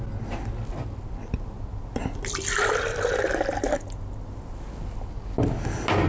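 Milk poured from a ceramic mug into a plastic French press: a splashing, filling stream for about a second and a half in the middle, followed near the end by a few short knocks.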